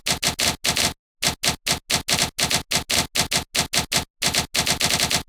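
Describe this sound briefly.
Typewriter key clacks played by a typewriter-style word processor for each keystroke as text is typed.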